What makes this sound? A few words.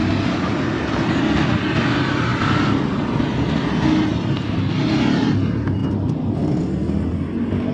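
motorcycle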